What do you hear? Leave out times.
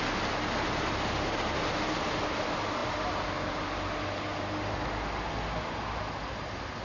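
Car driving through flooded streets.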